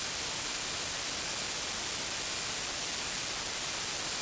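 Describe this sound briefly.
Loud, steady TV static: an even white-noise hiss that starts abruptly.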